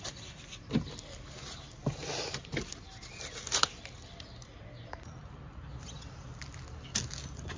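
Handling noise from a phone camera being picked up and carried: a few sharp knocks and clicks in the first four seconds, then softer rubbing and clicks, over a steady low outdoor background.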